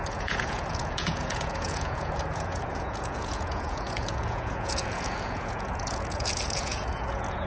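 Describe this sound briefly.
Dry beeswax honeycomb being broken and crumbled by hand into a bucket.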